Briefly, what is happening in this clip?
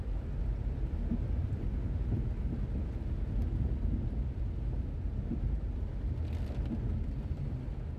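Heavy rain drumming on a car's roof and windshield, heard from inside the cabin over a steady low rumble from the moving car, with a few sharp clicks.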